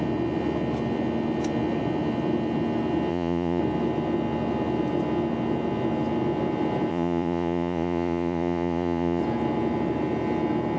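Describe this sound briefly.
Cabin noise of a Ryanair Boeing 737-800 in flight, heard from a window seat beside the wing. Its CFM56 jet engines and the airflow make a steady drone with several held tones, and a few faint clicks sound now and then.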